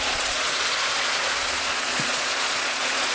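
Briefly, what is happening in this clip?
Sliced yellow tomatoes tipped into a hot pot of onions, garlic and cashews frying in oil, setting off a loud, steady sizzle that starts as they go in.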